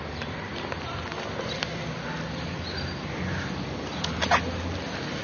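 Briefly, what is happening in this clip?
A calico cat eating wet food from a foil tray: faint chewing and small clicks over a steady low hum.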